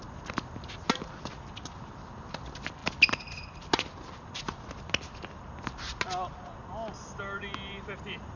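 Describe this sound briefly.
Tennis point on a hard court.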